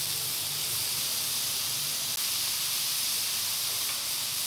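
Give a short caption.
Beef burger patties sizzling steadily in their fat on a stainless flat-top griddle, a dense even hiss, with a steady low hum underneath.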